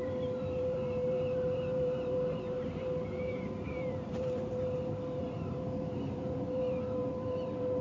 As a street cleaning machine passes down a nearby street, the seagulls overhead start calling.
Zoom H4n internal mics.
Rye, UK, 1 August 2016